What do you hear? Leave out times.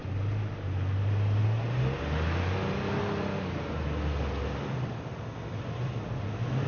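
Toyota Tacoma pickup's engine revving in two surges, rising and falling, over the rush of tyres spinning and churning through deep soft snow as the truck bogs down and gets stuck.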